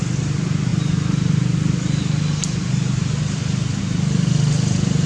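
An engine running steadily with a low, even hum, and a single sharp click a little past halfway.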